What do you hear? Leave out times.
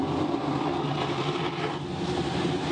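Waste-oil burner running flat out with a loud, steady rush of flame and air.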